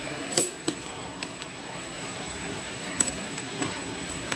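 Metal clinks of an Allen key working on a steel clamp block: one sharp clink about half a second in, then a few lighter ones, over a steady workshop hum.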